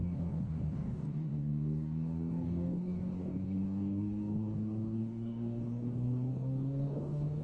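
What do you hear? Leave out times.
Kawasaki Z900's inline-four engine riding through bends, its note falling as the throttle closes and climbing again as it pulls, several times over.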